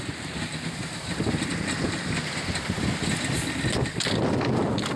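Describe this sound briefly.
Wind buffeting the microphone and sea water washing against the hull of a small open fishing boat.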